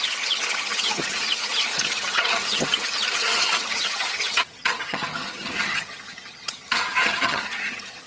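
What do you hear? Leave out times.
A metal ladle stirring a large pot of steaming goat curry: wet, sloshing stirring noise, with the ladle knocking sharply against the metal pot several times.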